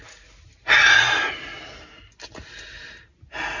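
A man's long sigh: a breathy exhale about a second in that fades away over a second or so, followed by a few faint clicks.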